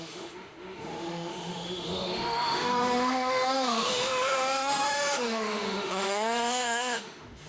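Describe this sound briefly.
Several 1/5-scale 4WD RC trucks' small two-stroke petrol engines revving up and down as they race, their pitches overlapping.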